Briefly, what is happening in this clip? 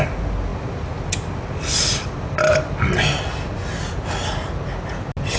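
A man's harsh, breathy exhalations and burp-like grunts come in about half a dozen short separate bursts.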